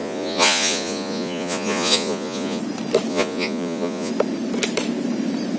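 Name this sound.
air rifle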